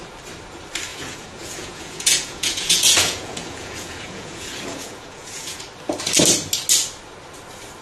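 Drafting tools handled on a cutting table while a coat pattern is being marked out: a few short scrapes about two and a half seconds in, then a louder knock with more scrapes about six seconds in.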